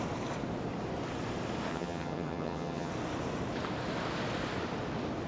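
Steady wash of sea waves and wind, with wind rumbling on the microphone.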